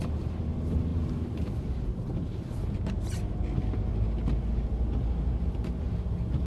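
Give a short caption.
Car heard from inside the cabin while driving on a snow-covered road: a steady low rumble of engine and tyres, the engine note drifting up and down.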